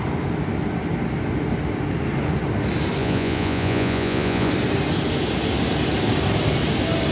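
Steady drone of running factory machinery on a melamine board line, a low hum with a few steady tones. A higher hiss on top is weak at first and comes back about two and a half seconds in.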